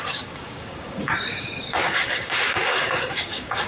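Chalk scratching on a chalkboard in a run of short, faint strokes as words are written, with a brief high squeak about halfway through.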